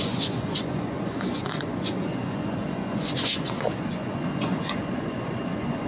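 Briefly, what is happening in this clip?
Low room hum with a few scattered light clicks and taps.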